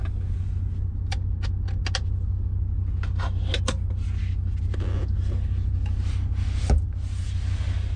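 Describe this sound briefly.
Hands handling the Audi RS3's rear seat: the fold-down centre armrest and leather upholstery give scattered clicks, knocks and rubbing scrapes.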